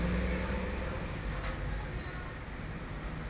Shida Rd., Da’an Dist., Taipei City - SoundWalk
Daan District, Taipei City, Taiwan, 7 December